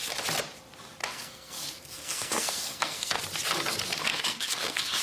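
Sheets of paper being handled at a desk: irregular rustling and crinkling with small taps as the pages are shuffled and turned.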